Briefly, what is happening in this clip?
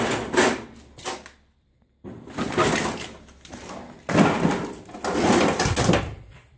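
A wooden cupboard door being pulled open and handled: a run of irregular scrapes, rustles and knocks.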